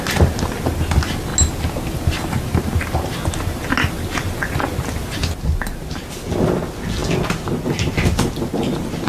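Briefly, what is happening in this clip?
A kitten crunching dry kibble (karikari), making a quick, irregular series of faint crunches and clicks.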